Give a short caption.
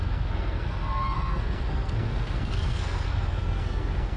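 1963 Massey Ferguson 35X's 2.5-litre three-cylinder diesel engine running steadily under load, pulling a two-furrow mounted plough through the soil.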